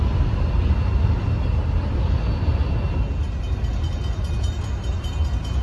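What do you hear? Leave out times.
Freight train's cars rolling away along the track, a steady low rumble.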